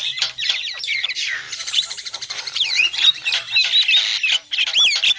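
Javan mynas calling noisily together: a dense, overlapping mix of harsh chatter, squawks and whistles. Near the end a run of arched whistled notes repeats about three times a second.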